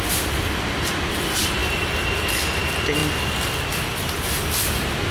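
Scattered light clicks and taps of parts being handled and fitted on a walk-behind tractor's handlebar, over a steady low hum.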